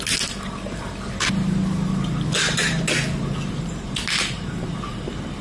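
Eating by hand: several short, sharp sucking and smacking sounds at the mouth as snail meat is sucked out of siput sedut shells, with a low hum through the middle.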